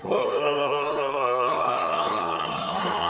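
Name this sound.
human voice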